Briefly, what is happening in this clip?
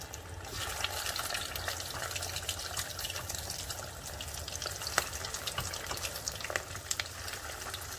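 Tuna cutlet balls deep-frying in hot oil.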